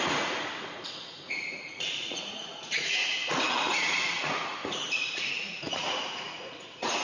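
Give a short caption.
Badminton rally.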